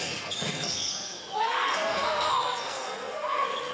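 Basketball dribbled on a hardwood gym floor during play, with players' voices calling out across the large, echoing hall.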